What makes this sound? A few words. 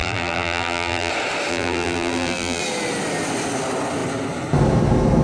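jet engine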